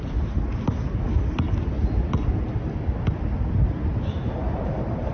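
A basketball dribbled before a free throw: about six bounces roughly a second apart, which stop a little past the middle.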